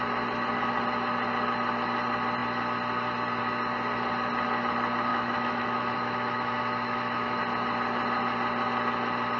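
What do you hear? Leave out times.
Metal lathe running at a steady speed, giving a constant hum with several higher steady tones, while brass round stock spinning in its chuck is hand-sanded with sandpaper.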